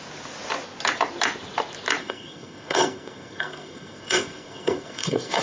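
Scattered metallic clicks and knocks from hands working the partly assembled aluminium crankcase of a Puch Z50 two-speed moped engine. They start about half a second in, with two sharper knocks around the middle.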